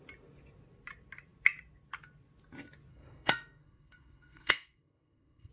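Zippo lighter lid being flipped and snapped shut on its hinge: a run of small metal clicks, then three sharp clacks with a short metallic ring, the last near the end.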